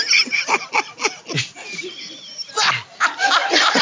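People laughing hard in short, uneven breaths, with a high, wavering laugh about two seconds in.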